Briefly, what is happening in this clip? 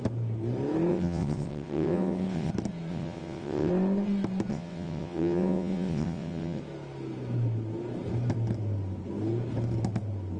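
Mini Cooper S R56's 1.6-litre turbocharged four-cylinder being revved in repeated blips while stationary, heard through a Milltek Sport cat-back exhaust.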